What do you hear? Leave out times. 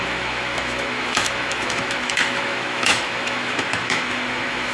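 Plastic back cover of a Huawei Y6s snapping onto the phone's frame as fingers press around its edge: about ten sharp, irregular clicks.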